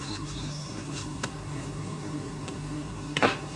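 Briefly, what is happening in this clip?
Tools being handled on a wooden work table.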